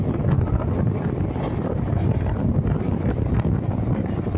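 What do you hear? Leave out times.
DEMU passenger train running at speed, heard from inside the coach by an open window: a steady rumble and rattle of wheels on the rails.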